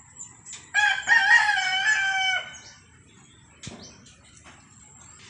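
A rooster crowing once, starting about half a second in and lasting a little under two seconds.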